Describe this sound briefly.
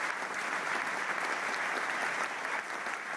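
Large audience applauding, many hands clapping in a steady, dense stream.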